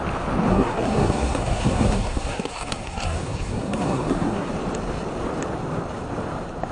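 Skis sliding and carving on packed groomed snow, with wind rushing over the microphone. The scraping swells with each turn, loudest in the first half, and eases near the end as the skier slows.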